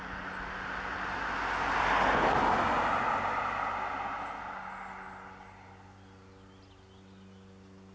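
A road vehicle passing close by, its noise swelling to a peak about two and a half seconds in and then fading away. After that a steady low hum remains, with faint bird chirps near the end.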